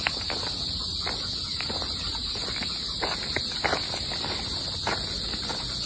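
Steady, high-pitched chorus of summer insects buzzing in woodland, with scattered light clicks and ticks over it.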